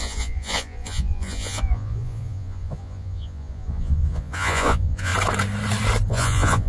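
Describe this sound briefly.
Stone being scraped and set by hand on a mortared stone wall.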